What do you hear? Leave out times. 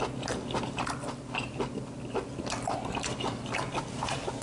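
Close, faint chewing of boiled sea hare, a chewy sea slug eaten as a drinking snack: irregular soft wet clicks and smacks of the mouth working the firm meat.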